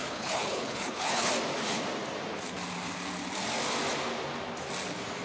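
Grave Digger monster truck's supercharged V8 revving hard, the noise surging up and down in repeated bursts of throttle as the truck launches and jumps.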